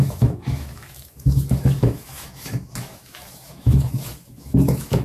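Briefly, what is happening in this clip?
Soft, sticky picarones dough of sweet potato, squash and flour being beaten and worked by hand in a bowl.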